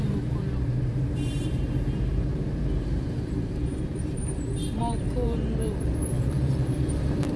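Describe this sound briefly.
Steady low rumble of a car's engine and tyres heard from inside the cabin while driving in town traffic, with indistinct voices talking underneath.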